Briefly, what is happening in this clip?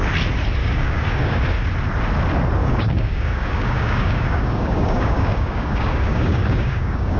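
Strong wind buffeting the microphone in a constant low rumble.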